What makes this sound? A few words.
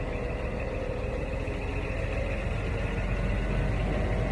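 truck engine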